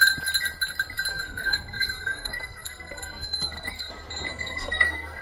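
A bird dog's collar bell ringing steadily as the dog runs, with soft footsteps in dry leaves.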